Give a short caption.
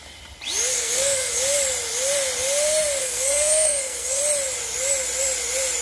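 Two-nozzle electric balloon pump running with a wavering whine.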